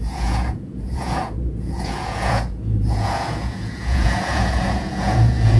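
Pet grooming brush drawn through a dog's thick fur in repeated soft, scratchy strokes, about one a second.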